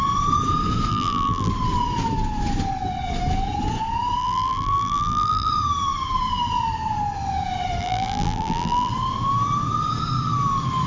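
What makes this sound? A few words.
siren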